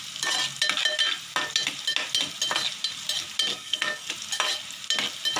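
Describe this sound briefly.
Sliced pistachios and cashews sizzling as they fry lightly in hot ghee, while a metal slotted spoon stirs them around a metal pot.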